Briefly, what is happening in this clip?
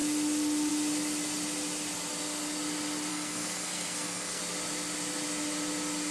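Multicam MG205 CNC router running, its 15 HP spindle giving a loud, steady whine over a rushing hiss.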